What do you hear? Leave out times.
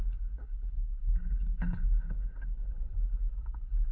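Underwater sound picked up by a diver's camera.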